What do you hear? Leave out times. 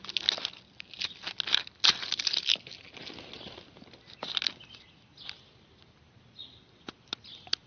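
Plastic wrapper being peeled and torn off a toy capsule ball, crinkling and tearing in irregular bursts with scattered sharp clicks.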